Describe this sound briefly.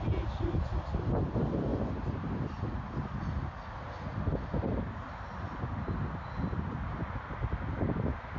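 Freight train's last intermodal well cars rolling away on the rails, the rumble receding into the distance, with uneven wind buffeting on the microphone.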